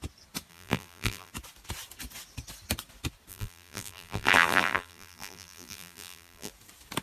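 Short sharp knocks of a hand tool striking at the base of a wooden post as it is set in the ground, about three a second at first, then quicker. About four and a half seconds in, a loud clatter, typical of a bundle of bamboo poles being thrown down.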